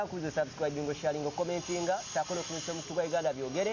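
A man talking steadily, with a high hiss joining in under his voice from about halfway through.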